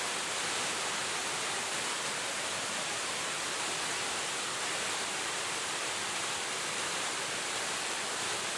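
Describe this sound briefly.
Multi-tiered mountain waterfall cascading over rock ledges into a rocky stream: a steady, even rush of falling water.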